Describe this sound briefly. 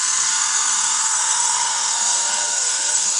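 Belt grinder running with a forged steel blade pressed against its abrasive belt: a steady, loud grinding hiss as the flat Scandinavian-grind bevels are ground.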